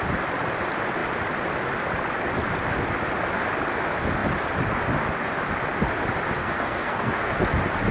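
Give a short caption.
Steady rushing of a rocky mountain stream.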